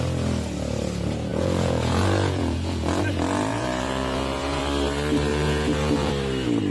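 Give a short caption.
Dirt bike engine running at varying revs.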